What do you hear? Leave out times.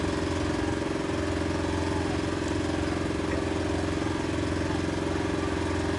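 Small boat's outboard motor running at a steady speed: a constant, unchanging engine drone.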